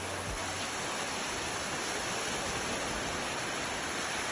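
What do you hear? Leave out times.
Small waves breaking and washing up the beach: a steady rush of surf.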